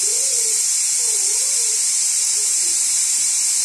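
Steady hiss of steam escaping from the vent of a Prestige aluminium pressure cooker on a gas burner: the cooker is building pressure and has not yet whistled.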